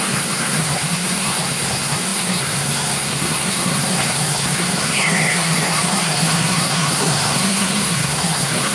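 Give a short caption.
Steady hiss with a low hum underneath, broken by three short high chirps that fall in pitch.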